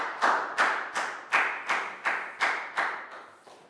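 A class clapping together in a steady rhythm, nearly three claps a second, fading out near the end.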